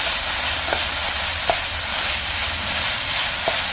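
Minced chicken (keema) frying with coriander in a pan, sizzling steadily as a wooden spatula stirs it, with a few light taps of the spatula against the pan.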